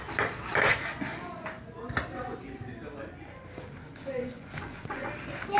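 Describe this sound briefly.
Knife cutting a cow's foot into rounds on a wooden cutting board: a series of sharp, irregular knocks as the blade meets the board and the cut pieces are set down in an aluminium tray.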